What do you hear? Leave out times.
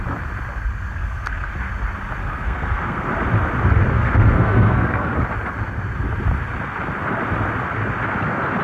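Underwater rumbling and hissing of lava meeting seawater.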